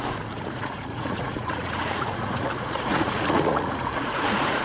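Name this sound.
sea waves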